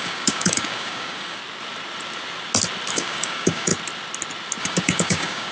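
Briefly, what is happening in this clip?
Typing on a computer keyboard: irregular runs of key clicks.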